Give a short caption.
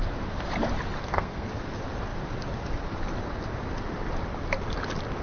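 A hooked brook trout splashing at the surface of a still pond, a scatter of short light splashes over a steady background hiss.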